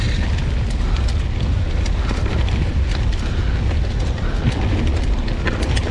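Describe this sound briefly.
Mountain bike rolling downhill over a rough grassy dirt trail: a steady low rumble of wind on the microphone, with tyre noise and many quick clicks and rattles from the bike jolting over bumps.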